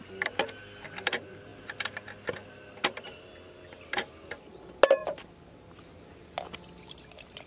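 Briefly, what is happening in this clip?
Sharp clinks and knocks as camping cookware is handled and a SOTO pot is set down on a board.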